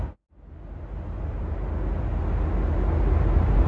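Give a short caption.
Steady low rumble of the Trillium-class lake freighter Thunder Bay passing close by in the canal.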